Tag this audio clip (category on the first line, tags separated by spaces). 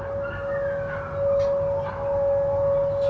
Sound effects > Other mechanisms, engines, machines
disaster siren test tornado warning